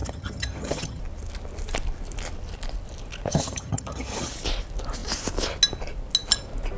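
Stir-fried instant noodles slurped off chopsticks and chewed close to a clip-on microphone: several wet slurps in the middle, then a run of lip smacks and mouth clicks, and a short hummed voice near the end.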